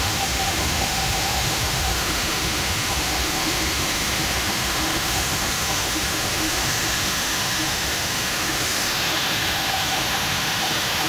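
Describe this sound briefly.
Steady hiss of escaping steam from a narrow-gauge NGG11 Garratt steam locomotive, with no exhaust beat.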